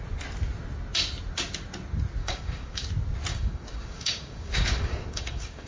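Long-handled ratchet clicking in short irregular runs as it turns the cylinder head bolts, with a few sharper metallic clicks standing out.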